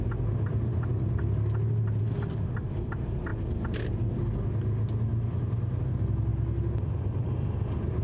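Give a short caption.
Truck's diesel engine running steadily under way, heard from inside the cab.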